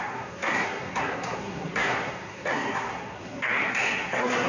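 Table tennis rally: a celluloid-type ball clicking off rubber bats and bouncing on the table, a sharp click roughly every half second to second, with a short ring after each in the room.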